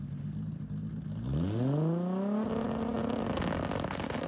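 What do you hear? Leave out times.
Toyota Supra Mk4 straight-six running steadily.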